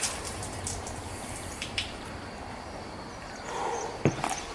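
Water draining and splashing out of an upturned Ethiopian banana (Ensete) pseudostem, which is full of water, with scattered drips and rustles as the plant is handled. A short knock about three and a half seconds in.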